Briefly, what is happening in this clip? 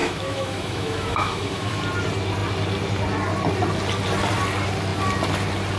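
Chicken and chopped tomatoes sizzling in a metal karahi while a steel ladle stirs them.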